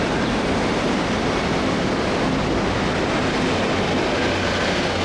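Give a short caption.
Passenger coaches of a locomotive-hauled through train rolling past on the rails, a steady rumble of wheels and track noise that carries on as the train draws away.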